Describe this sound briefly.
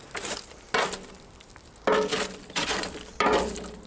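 Ash and charcoal embers being scraped and piled over potatoes in a steel grill box. Charcoal chunks and wood are dropped on top with repeated, irregular glassy clinks and scraping clatters.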